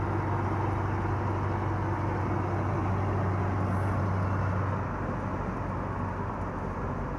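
Road vehicle driving along: steady engine and road noise with a low hum that eases off about four and a half seconds in.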